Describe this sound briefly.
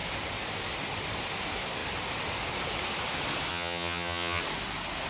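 Mountain creek rushing over boulders and small cascades: a steady, even rush of water.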